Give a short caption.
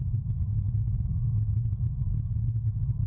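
Steady low rumble of wind buffeting a handlebar-mounted camera's microphone, mixed with tyre noise, as a bicycle rolls along an asphalt road.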